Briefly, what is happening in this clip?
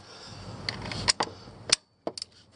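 Hand tools clinking against metal parts in a truck's engine bay: a dozen or so sharp, irregularly spaced clicks and clinks, some with a short ring.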